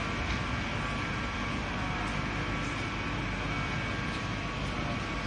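A London Underground Northern line 1995-stock train standing at the platform with its doors open, its onboard equipment giving a steady hum with a few thin, steady high tones.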